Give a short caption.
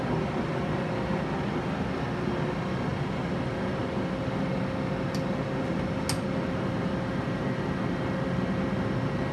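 LeBlond engine lathe running with its spindle turning: a steady mechanical hum with a constant whine.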